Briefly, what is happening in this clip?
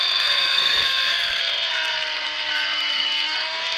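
Electric motor and gear whine of an MJX F45 RC helicopter, heard from its onboard camera, steady and high-pitched.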